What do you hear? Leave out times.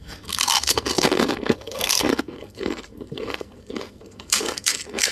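Close-miked crunching and chewing of pani puri, crisp hollow fried puri shells filled with mint water. Rapid small crunches run throughout, with three louder spells of heavier crunching.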